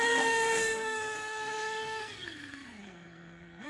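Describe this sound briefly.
HPI Racing Monster ATV's small nitro RC engine revving hard in two long runs, its pitch climbing and wavering, swelling loud and fading away as it passes.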